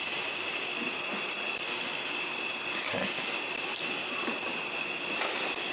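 Soft handling sounds of hands pressing an adhesive rubber tread strip onto a mower wheel: a few light rubs and taps, the plainest about three seconds in and again near the end, over a steady high-pitched background drone.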